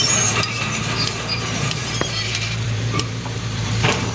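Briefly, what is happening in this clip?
Sumitomo hydraulic excavator's diesel engine running steadily under load while its bucket pulls rock and soil down from a cut face. Frequent clinks and knocks of stones and clods falling and scraping.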